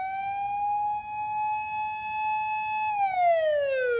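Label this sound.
siren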